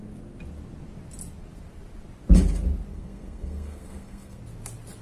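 A single hollow thump about halfway through as a plastic water bottle is set down on a wooden table, with a few small clicks near the end over faint room noise.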